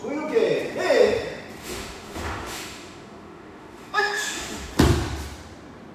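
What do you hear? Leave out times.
Bare feet thudding and stamping on dojo mats.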